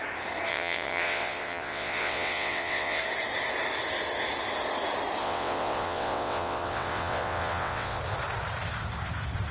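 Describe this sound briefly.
Military jet aircraft engines whining and growing steadily louder as the aircraft approaches.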